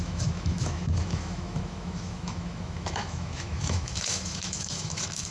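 Basic white glue-and-activator slime being stretched and pressed by hand: scattered small sticky clicks and crackles, with a soft thump about half a second in.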